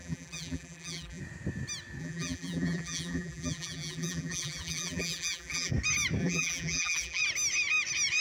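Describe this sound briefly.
Southern lapwing (quero-quero) giving its strident calls in a rapid repeated series of short, falling notes.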